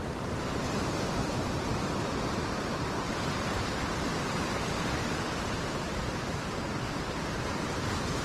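Ocean surf washing steadily against the shore, an even rushing noise with no distinct breaks.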